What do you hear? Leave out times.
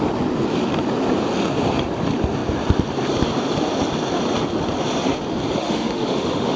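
Loud, steady rush of river whitewater as a raft runs through rapids.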